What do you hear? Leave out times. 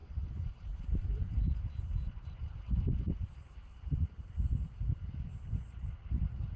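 Wind buffeting the microphone in uneven gusts. Above it, a faint, thin high whine that comes and goes: the distant electric motor and propeller of a small RC float plane in flight.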